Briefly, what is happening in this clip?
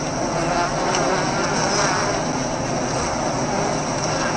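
Many honeybees buzzing close up in a swarm, a steady hum of wings.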